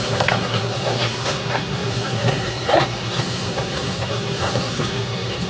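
Light clicks and small taps of a graphics card's metal bracket and screw being handled and fitted, with a sharper click at the start and another about two and a half seconds in, over a steady low hum.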